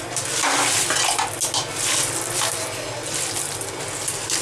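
Pieces of fish being mixed by hand in a spice marinade in a stainless steel bowl: irregular wet squelches and clinks against the bowl, the loudest about half a second in.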